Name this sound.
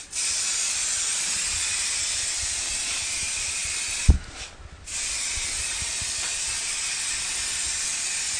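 spray can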